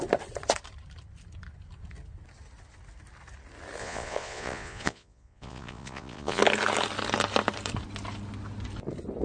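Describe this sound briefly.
A car tyre rolling over and crushing a series of small objects on asphalt: plastic syringes filled with jelly, a paper drink cup and cheese puffs. It comes in separate bouts of sharp cracks, snaps and crunching with quieter gaps between them.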